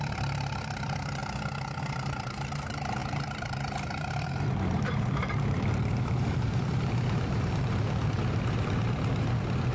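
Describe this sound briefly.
Antique pulling tractor's engine running steadily at low speed while hitched to the weight sled.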